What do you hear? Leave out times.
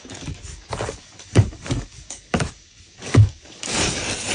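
Plastic shampoo bottles being set down one after another in a cardboard box: irregular knocks and thuds, with rustling in between.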